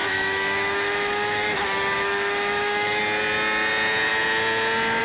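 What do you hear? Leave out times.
BMW S1000RR inline-four motorcycle engine in a Fiat 500 hillclimb prototype, running at very high revs. It is first heard from trackside.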